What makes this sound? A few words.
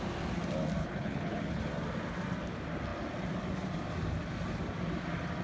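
powerboat engine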